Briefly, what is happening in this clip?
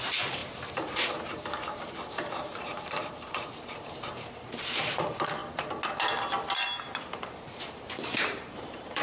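Metal clinks and clanks of a C-frame ball joint press and its adapter cups being handled and taken off a steering knuckle.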